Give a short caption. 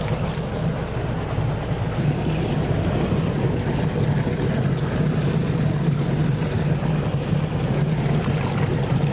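Engine-driven water pump running steadily, a constant low drone as it pumps down a fish pond.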